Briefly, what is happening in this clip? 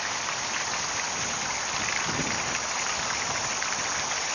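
A chorus of insects.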